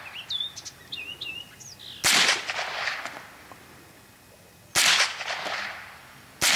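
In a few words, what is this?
rifle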